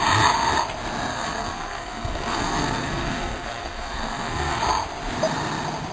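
Heavy, laboured breathing of a climber wading through deep snow, a few slow breaths about two seconds apart, with the rustle of snow being pushed aside.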